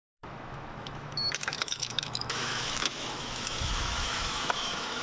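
Silence, then about a second in a bunch of keys jangling and clinking, followed by a steady rushing noise with a few knocks from the camera being carried.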